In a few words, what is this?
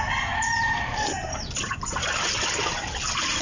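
rooster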